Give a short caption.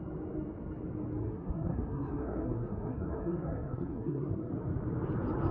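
Jet airliner on approach to land, its engine noise growing steadily louder.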